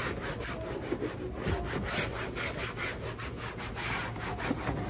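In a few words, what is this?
cloth rubbing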